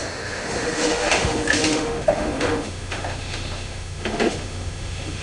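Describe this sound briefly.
Water running at a utility sink while things are rinsed and handled.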